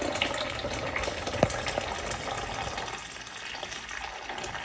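Brewed coffee poured in a steady stream from a thermal carafe into a Vitamix blender jar, a faint trickling pour with one small click about one and a half seconds in.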